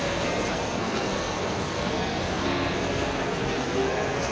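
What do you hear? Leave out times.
Steady background hubbub of a busy shopping mall: indistinct crowd chatter over a constant wash of noise, with no single sound standing out.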